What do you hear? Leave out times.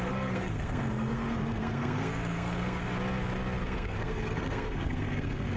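Superstock race car's V8 engine at racing speed, heard from inside the cockpit.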